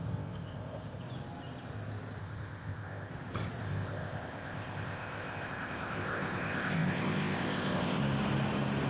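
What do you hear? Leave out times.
A motor vehicle drives past on a street.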